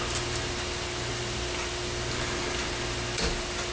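Two light clicks, one at the start and a sharper one about three and a half seconds in, over a faint steady hum: a plastic honey uncapping fork knocking wax cappings off into a glass dish and going back into the capped comb.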